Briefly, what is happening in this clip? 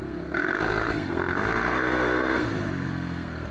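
2003 Honda 400EX quad's single-cylinder four-stroke engine, fitted with a White Bros aftermarket exhaust, running under way on a dirt trail. The revs rise and fall in several throttle surges.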